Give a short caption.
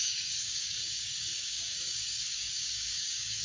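Air-driven brake bleeding tool hissing steadily as it draws brake fluid at the wheel.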